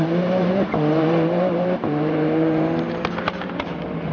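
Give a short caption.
Peugeot 9X8 Le Mans Hypercar's 2.6-litre twin-turbo V6 at racing speed, accelerating with its pitch climbing in steps through upshifts.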